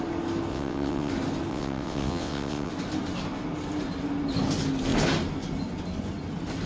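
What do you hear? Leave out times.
Inside a 2018 Arboc Spirit of Freedom shuttle bus under way: steady drone of its GM Vortec 6.0 L V8 engine and road noise.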